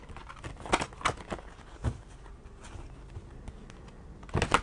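Angelarium oracle deck being handled and shuffled by hand: scattered soft card clicks and slaps, with a quick flurry of them near the end.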